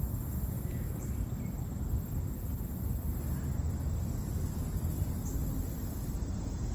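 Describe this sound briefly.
Steady outdoor ambience: a low rumble under a continuous high-pitched insect drone.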